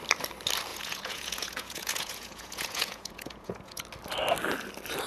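Paper doughnut wrapper crinkling in the hands while a doughnut is bitten into and chewed close to the microphone, a steady run of small crackles.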